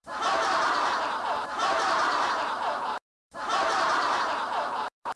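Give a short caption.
A group of people laughing mockingly, in a rapid string of about eleven short laughter clips, each cut off abruptly by a brief dead silence before the next begins.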